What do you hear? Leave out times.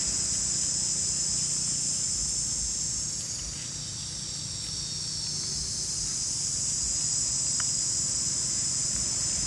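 Outdoor ambience.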